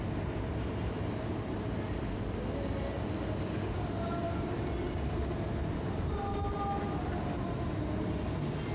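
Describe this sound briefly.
Steady low rumble of a large room while a congregation gets to its feet.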